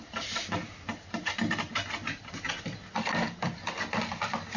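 Scattered light clicks and taps of a plastic blister-packed toy car being handled on a tabletop, with a sharper click a little over three seconds in.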